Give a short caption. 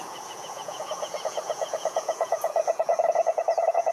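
Cane toads (Rhinella marina) calling in chorus: long, steady, low pulsed trills overlapping one another.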